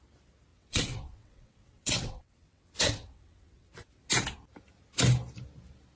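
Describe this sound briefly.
Slime being pressed, squeezed and stretched by hand, giving off rapid sharp pops and clicks.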